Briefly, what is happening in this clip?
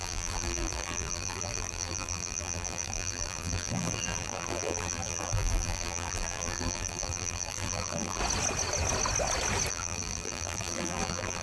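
Small waves lapping at a lakeshore at night, under a steady, high, rapidly pulsing chorus of night insects, with a few soft knocks.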